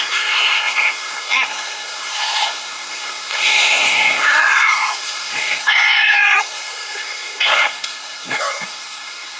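Cat meows, repeated several times: short calls and a longer, louder one about six seconds in.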